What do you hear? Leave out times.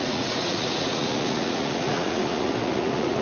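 A JR West 100-series Shinkansen (3000 subseries, Grand Hikari) accelerating out of the station past the platform: a steady, loud rush of wheels and running gear.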